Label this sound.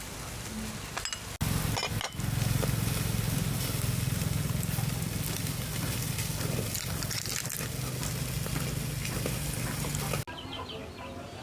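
knife scraping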